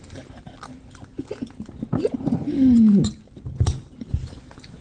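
Chewing and mouth sounds of someone eating rice, with small clicks of a metal spoon against a stone bowl and one sharper click near the end. About two seconds in, a short voiced sound falls in pitch and is the loudest thing heard.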